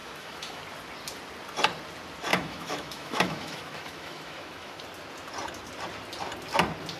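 A few scattered light clicks and knocks, irregularly spaced, over a faint steady background hiss.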